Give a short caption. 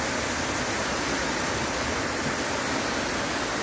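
Muddy floodwater rushing past, a steady even roar of moving water.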